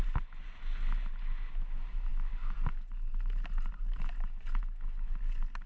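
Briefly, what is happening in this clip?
Downhill mountain bike at speed on a dirt trail: wind buffeting the microphone, tyres hissing over dirt and gravel, and the bike rattling and knocking over bumps.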